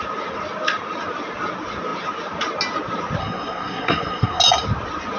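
A knife scraping the skin off a bitter gourd, in small irregular scrapes and clicks, with one sharp metal clink about four and a half seconds in, and a faint steady hum underneath.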